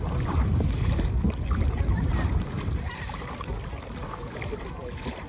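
Gusty wind rumbling on the microphone over water moving around a stand-up paddle board. It is strongest in the first half and eases later.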